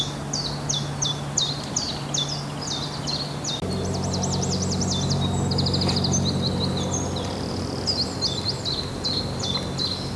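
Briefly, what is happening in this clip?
A dog wading in shallow river water.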